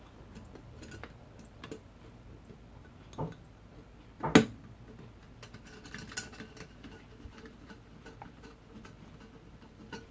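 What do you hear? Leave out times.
Scattered light clicks and taps of a glass gumball-machine globe and its plastic top plate being handled and fitted onto the metal base.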